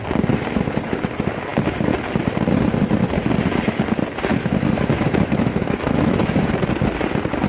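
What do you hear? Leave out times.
Kerala vedikkettu fireworks: a dense, unbroken barrage of firecracker blasts, the bangs coming so close together that they run into one continuous rattle.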